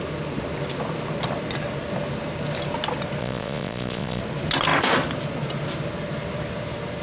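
Pieces of firewood knocking and clattering against each other and the wooden bin as they are picked out by hand, with scattered knocks and a louder burst of clatter about four and a half seconds in. A steady low hum lies underneath.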